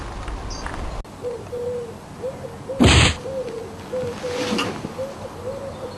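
A single loud, sharp swish about three seconds in, lasting well under half a second, over a faint wavering tone.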